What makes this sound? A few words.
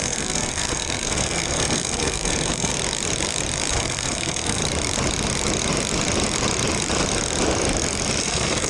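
ocean waves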